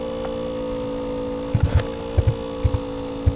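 Steady electrical mains hum with a mid-pitched whine in the recording. From about two seconds in, a handful of short, low clicks sound as the equation is edited on the computer.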